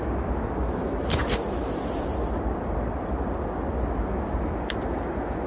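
Steady traffic rumble and wind noise, with a few sharp clicks from a hand-held Abu Garcia Revo ALC-IB6 baitcasting reel: a pair about a second in and one more about four and a half seconds in.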